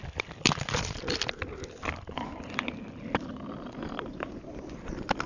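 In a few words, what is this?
crackling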